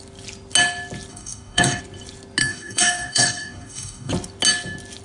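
Metal spoon clinking against a ceramic bowl as a dish of chicken choila is stirred. About eight sharp, ringing clinks come at an uneven pace.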